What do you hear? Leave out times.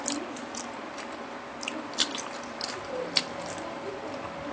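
Close-up mukbang eating sounds of pork leg and rice eaten by hand: wet chewing and biting, with many short smacks and clicks scattered throughout.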